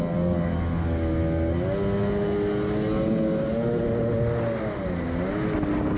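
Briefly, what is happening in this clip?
Jet-drive outboard motor on an aluminium jon boat running under way, its engine pitch dipping and climbing back several times as the boat runs the river.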